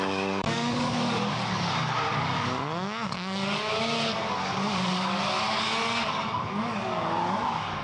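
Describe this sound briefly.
Drift cars on track: engines revving hard, pitch rising and falling over and over as the throttle is worked, with tyres squealing through the slides.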